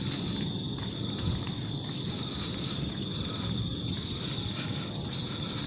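A steady high-pitched insect trill, with footsteps ticking about twice a second and a low steady rumble underneath.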